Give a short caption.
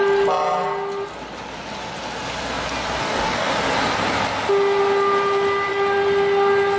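Truck horns sounding over the noise of passing lorries.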